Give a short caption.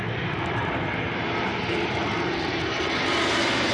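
Delta twin-engine jet airliner climbing out and flying overhead.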